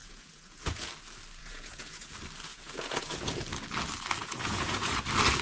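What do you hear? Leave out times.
Cloth and plastic sheeting rustling and crinkling as they are folded and handled, with a few soft knocks.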